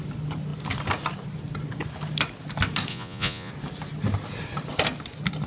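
Plastic Lego pieces clicking and tapping as sections of a built model are handled and set down on a glass tabletop: scattered light clicks, the sharpest about two and a half seconds in.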